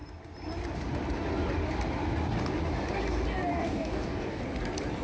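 Outdoor city background: a steady low rumble with indistinct voices, growing louder about half a second in.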